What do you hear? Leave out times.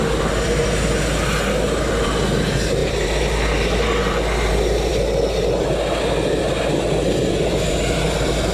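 Abrasive grit blasting: compressed air and grit jetting from a hand-held blast nozzle onto a truck frame's steel, stripping rust and paint to bare metal. A steady, loud hissing roar that runs without a break.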